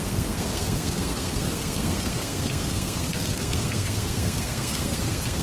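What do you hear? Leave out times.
Thunderstorm: steady rain falling.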